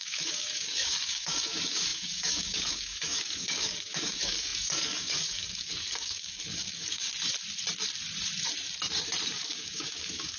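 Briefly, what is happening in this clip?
Sliced shallots sizzling in hot oil in a wok, being sautéed until fragrant, with a steady frying hiss. A perforated metal spatula stirs them, scraping and clicking against the pan many times.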